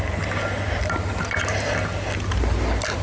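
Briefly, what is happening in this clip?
Close-miked eating: chewing and slurping of soupy instant noodles, with many small clicks and scrapes of chopsticks against the bowl.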